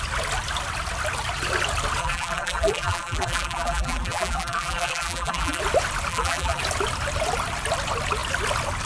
Mont-Saint-Guibert, Belgique - Houssière river
The Houssière river, flowing in the small and quiet village of Hévillers.
Mont-Saint-Guibert, Belgium, 14 August 2016